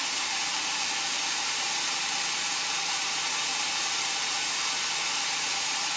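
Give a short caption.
Vertical band sawmill running steadily without cutting, a constant whirring hiss.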